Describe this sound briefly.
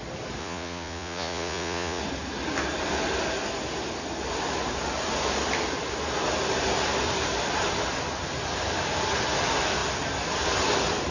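Snowboard sliding and scraping on the moving carpet of an indoor revolving snowboard slope.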